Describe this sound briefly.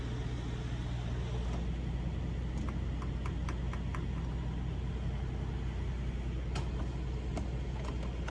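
Heavy diesel truck engine idling steadily.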